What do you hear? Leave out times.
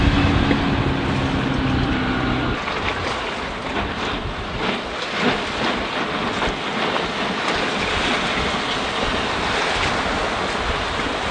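Motorboat engine running with a steady hum and a slightly falling whine, over rushing water and wind on the microphone.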